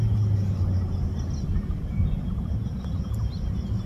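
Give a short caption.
Insects trilling in a steady high pulsing tone over a low rumble.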